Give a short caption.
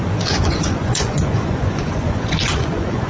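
Hard-boiled egg being peeled by hand.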